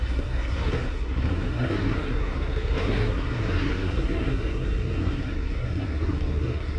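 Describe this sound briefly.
KTM 1290 Super Adventure R's V-twin engine running steadily at low revs while the bike is ridden off-road.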